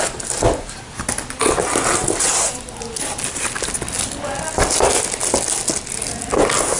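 Plastic wrap crinkling and cardboard packaging rustling as a shrink-wrapped portable DVD player is handled and lifted out of its box, with a few sharp knocks of cardboard and foam.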